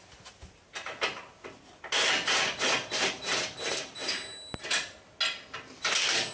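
Irregular scraping and rubbing as the steel plow mount is shifted and adjusted by hand, with a sharp click about four and a half seconds in and the loudest scrape near the end.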